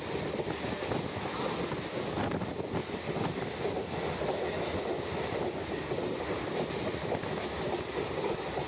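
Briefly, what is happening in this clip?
Train running steadily along the track, heard from on board: a continuous loud rumble and rattle of the carriage and its wheels on the rails.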